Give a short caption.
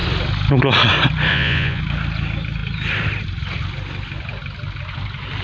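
Farm tractor engine running with a steady low drone.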